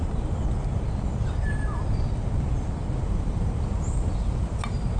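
Steady outdoor background noise with a few faint bird chirps, and one sharp click near the end as fingers work the cap of a small bottle open.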